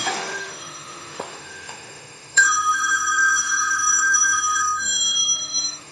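Telephone ringing for an incoming call: the end of one ring dies away in the first second, then another ring starts about two and a half seconds in and stops abruptly about six seconds in.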